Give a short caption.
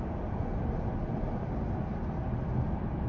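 Steady running noise heard inside the carriage of a Marine Liner rapid train at speed: an even, low rumble from the wheels on the track.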